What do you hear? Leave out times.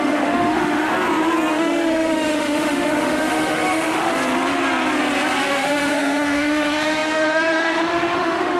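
Several Mod Lite dirt-track race cars running together at racing speed, their engines overlapping and rising and falling in pitch as the cars lift and accelerate through the turns.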